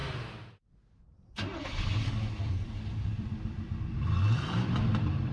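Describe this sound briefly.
1986 Chevrolet C10's 305 cubic-inch V8 idling and being revved a few times, each rev rising and falling back to idle.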